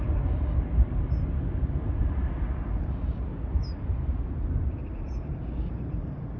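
Distant jet noise from a Boeing 737 MAX climbing away after takeoff: a low rumble slowly fading. A few short, high bird chirps come through it.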